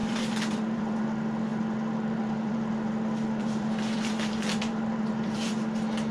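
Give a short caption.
A steady low machine hum.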